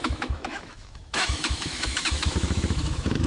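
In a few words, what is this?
dirt bike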